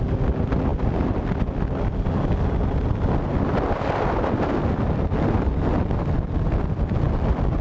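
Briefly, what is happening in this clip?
Heavy wind noise on a helmet-mounted camera microphone while riding a Kawasaki motorcycle at road speed, with the engine running faintly underneath.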